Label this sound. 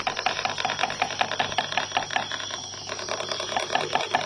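teasing stick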